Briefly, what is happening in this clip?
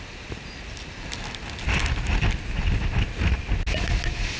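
Storm wind buffeting the microphone in gusts.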